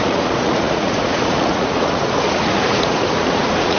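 Steady rushing of a fast-flowing river current, a continuous even water noise.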